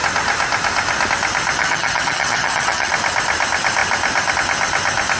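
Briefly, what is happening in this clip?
High-speed stamping press running a stator and rotor lamination progressive die at about 500 strokes a minute.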